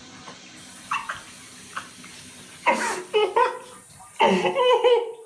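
Bidet toilet's water spray hissing steadily, the noise filling out at the top from about half a second in, while a man breaks into loud laughing yelps twice in the second half.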